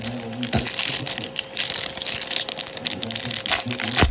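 Foil wrapper of a trading-card pack crinkling and tearing as it is ripped open by hand, with a dull low bump near the end.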